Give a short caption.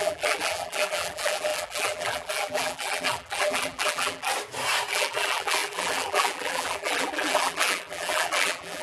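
Steel putty knife scraping old whitewash off a plaster wall in quick repeated strokes.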